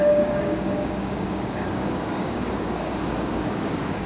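Low-floor Alstom Citadis tram moving away along its track, a steady rumble and hum of wheels and drive. A short high tone sounds about a quarter second in and stops before the second mark.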